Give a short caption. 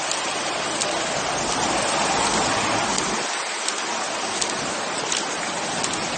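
Steady rushing wind noise on a body-worn action camera's microphone during a run.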